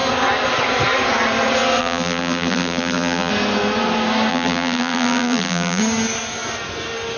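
Several small two-stroke petrol engines of racing RC boats running flat out together, their whining tones weaving against each other in pitch. The loudest engine dips in pitch briefly about five seconds in, and the whole sound eases a little in the last second or so.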